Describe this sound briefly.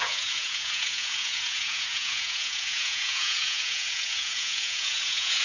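Birds singing, with a few faint clicks.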